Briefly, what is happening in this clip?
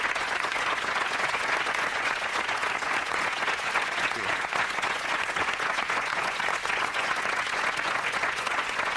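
Concert audience applauding steadily, an even wash of clapping, heard on a live recording played from vinyl.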